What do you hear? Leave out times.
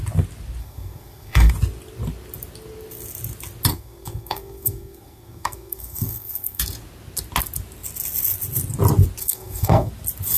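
Hard clear plastic case being handled: scattered taps and clicks of the plastic, with short rasping bursts as the sealing tape is peeled off its side.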